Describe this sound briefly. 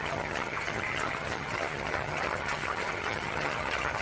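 Large audience applauding steadily, with many hands clapping at once.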